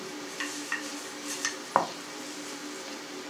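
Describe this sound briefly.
Wooden rolling pin rolling out dough on a floured board, with scattered light clicks and taps as it works.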